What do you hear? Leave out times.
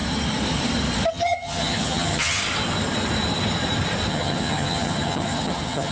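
750 mm narrow-gauge steam tank locomotive moving slowly as it runs around its train, with wind buffeting the microphone.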